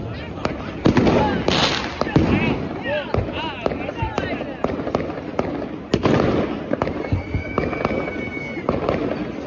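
New Year fireworks going off around a town: a steady rumble of far-off bursts with many irregular sharp bangs and cracks, some close and some distant, about two a second.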